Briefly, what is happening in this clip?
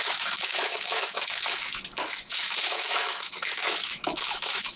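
Plastic shrink-wrap and foil packs of Panini Prizm basketball cards crinkling and tearing as the hobby boxes are unwrapped and the packs handled. It is a continuous crackle with many sharp rustles.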